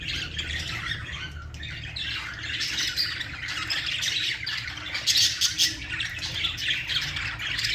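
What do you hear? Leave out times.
A group of cockatiels chattering and squawking without a break.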